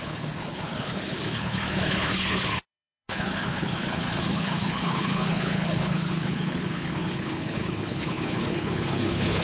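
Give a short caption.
Road traffic.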